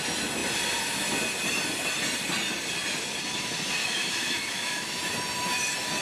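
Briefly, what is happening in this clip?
A freight train's cars rolling past at steady speed, their wheels squealing against the rails in several high, steady tones over the rumble of wheels on track.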